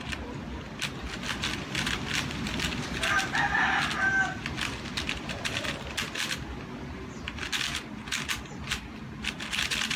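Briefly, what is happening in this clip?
QiYi QiYuan 4x4 plastic speedcube being turned fast by hand: rapid clicking and clacking of the layers, in bursts with short pauses.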